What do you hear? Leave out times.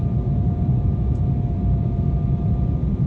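Cabin noise of an Embraer 190 airliner descending for landing: the steady low rumble of airflow and its CF34 turbofan engines, with a thin steady whine held above it.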